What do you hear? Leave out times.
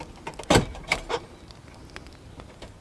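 Irregular metallic clicks and knocks from a brass hurricane lantern being handled and hung up just after lighting.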